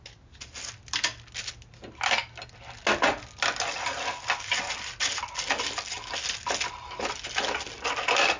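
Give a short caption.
Plastic diamond-painting drill pens clicking and clattering together as they are lifted out of a wooden box and handled, with plastic bags rustling, in scattered bursts with quiet gaps.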